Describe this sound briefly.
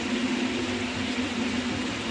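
Chicken pieces sizzling in a hot grill pan, a steady hiss over a constant low hum.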